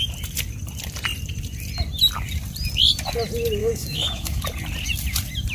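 Scattered short, high animal calls and one brief wavering call about three seconds in, over a steady low rumble.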